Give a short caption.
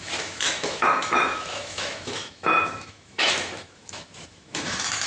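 Metal pot lid clinking against a wok a few times, two of the knocks ringing briefly, between softer knocks and rustles.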